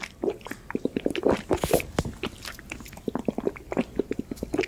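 A kitten lapping water from a stainless steel bowl: a quick, irregular run of small wet clicks, several a second, with a louder one near the end.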